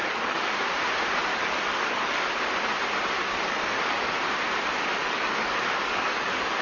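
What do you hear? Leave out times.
Steady rain falling on a car, heard from inside the car: an even hiss with no single drop hits standing out.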